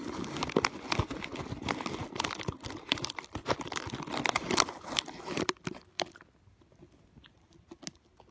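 Crinkling of a crunchy Cheetos snack bag as a hand rummages inside it for another piece: dense crackling for about six seconds, then a few scattered clicks.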